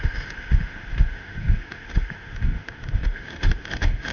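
Wind buffeting a helmet camera's microphone in uneven low gusts over a steady high drone. A quick run of sharp crackles comes near the end.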